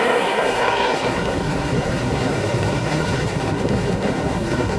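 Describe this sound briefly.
Diesel freight locomotive horn sounding the grade-crossing signal: two long blasts, one short and a final long, over the steady rumble and clatter of a long freight train of hopper cars rolling by.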